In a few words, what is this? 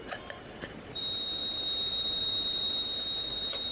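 flatline tone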